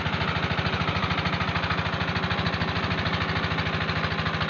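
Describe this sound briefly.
Small air-cooled single-cylinder petrol engine mounted inboard in a boat, running steadily under way, heard up close with a fast, even beat.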